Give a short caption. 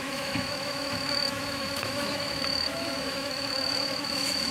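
Insects buzzing in flowering vegetation: a faint, steady low buzz.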